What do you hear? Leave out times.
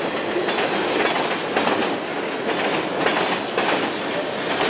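Empty freight cars (woodchip gondolas and centerbeam flatcars) rolling past at speed: steel wheels clicking over rail joints in a steady clickety-clack with a continuous rumble.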